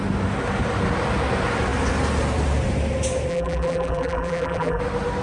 Sound effects > Vehicles
Sun Dec 21 2025 (3)
highway, road, truck